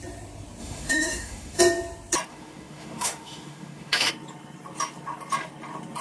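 Slotted metal ladle clinking and scraping against an iron kadai while turning seedai balls frying in oil: about nine irregular sharp taps and knocks, bunched in the first two-thirds.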